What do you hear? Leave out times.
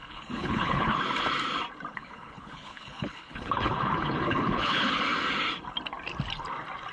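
Scuba regulator breathing heard underwater.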